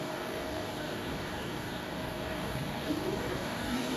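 Haas TL-4 CNC lathe powered up and humming steadily, its spindle starting about three quarters of the way in: a rising whine as the chuck spins up, levelling off into a steady hum.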